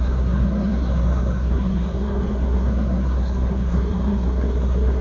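Steady low hum with a faint, even hiss above it, unchanging throughout.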